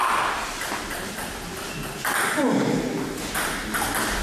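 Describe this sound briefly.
Celluloid table tennis ball being hit by bats and bouncing on the table in a rally, sharp clicks ringing in a reverberant sports hall.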